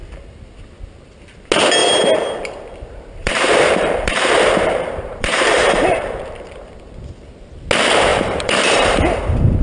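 Six gunshots fired at an uneven pace, some about a second apart and others two or three seconds apart, each trailing off over about a second.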